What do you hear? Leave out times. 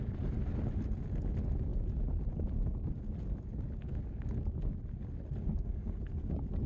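Wind rumbling on the microphone over the rolling noise of a Santa Cruz Bronson mountain bike on a dirt trail, with small scattered knocks and rattles from the bike.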